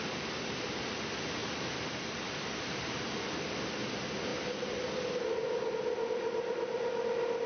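Toshiba BTD-13R22 horizontal boring machine running, a steady mechanical noise. About five seconds in, a steady whine sets in over it and the sound grows a little louder.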